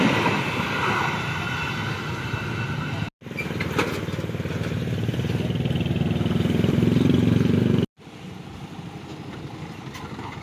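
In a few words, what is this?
train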